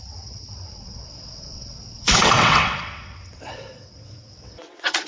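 A PCP air rifle shooting an arrow: one sharp shot a little over two seconds in, then a short fading tail.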